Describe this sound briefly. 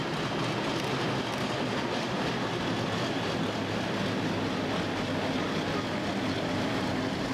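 British Rail Class 50 diesel locomotive passing with its English Electric 16-cylinder engine running steadily.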